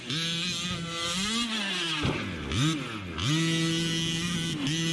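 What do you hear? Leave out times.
Losi MTXL 1/5-scale RC monster truck's Bartolone-modified Rovan 45cc reed-case two-stroke engine with a Bartolone pipe, being driven hard.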